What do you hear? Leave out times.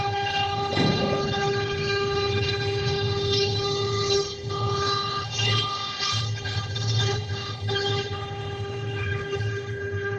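Multi-spindle CNC wood router carving a relief panel: the spindles whine at one steady pitch over a hiss from the bits cutting the wood that rises and falls.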